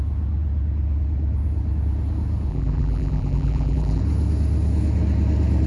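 Deep, steady rumble of approaching GE AC4400CW diesel locomotives, slowly growing louder as the freight train nears, over passing highway traffic.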